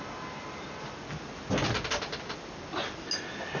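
A short cluster of knocks and clatters about two seconds in, with a couple of fainter knocks near the end, over a steady low hiss.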